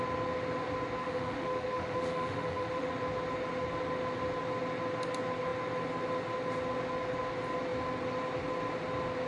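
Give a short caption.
Steady whirring hum of a running desktop computer's cooling fans, with a steady mid-pitched tone and a fainter one an octave above it, and a few faint clicks. The newly fitted graphics-card fans, set to 100%, are not spinning.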